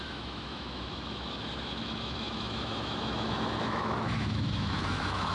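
A vehicle passing by: a steady low engine hum swells to its loudest about four seconds in, then fades, over a steady high hiss.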